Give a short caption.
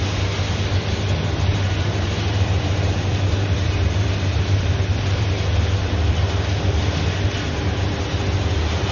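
HOMAG Weeke Vantage 100 CNC machining centre running with its dust extraction: a steady low hum under an even rush of air, with no separate cuts or knocks standing out.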